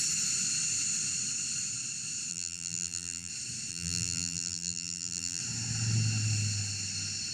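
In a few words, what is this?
aircraft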